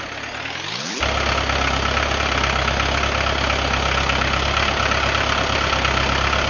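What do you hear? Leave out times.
Diesel engine running steadily.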